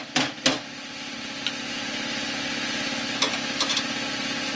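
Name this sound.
hammer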